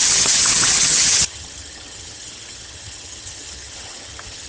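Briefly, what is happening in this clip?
Steak sizzling on an iron grill grate over a wood campfire, a steady hissing with scattered pops from the fire.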